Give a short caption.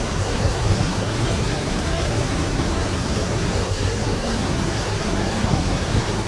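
Waterfalls and river rapids: a loud, steady rush of white water.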